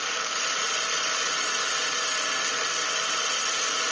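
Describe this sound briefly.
Small milling machine running steadily, its motor and spindle drive giving an even hum with a few fixed tones.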